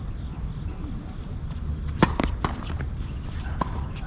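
Tennis ball bouncing on a hard court before a serve: a few sharp knocks about two seconds in and one more near the end, over a low outdoor rumble.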